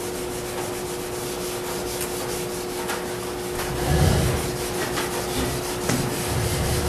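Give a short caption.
A whiteboard being wiped clean with an eraser, soft rubbing strokes across the dry-erase surface, with a few dull low thuds. A steady faint hum runs underneath.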